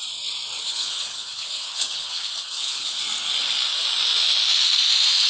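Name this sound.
steam cleaner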